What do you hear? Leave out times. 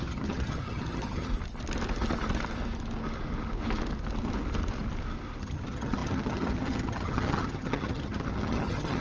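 Mountain bike riding fast down a dry, stony dirt trail: wind buffets the microphone as the knobbly tyres roll and crunch over dirt and stones, and the bike rattles and knocks over the bumps.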